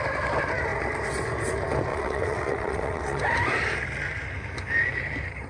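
Redcat Gen 8 RC rock crawler's electric motor and gears whining as it climbs over loose gravel, the pitch bending with the throttle and rising sharply a little past halfway, with small crunches and ticks from the tyres and stones.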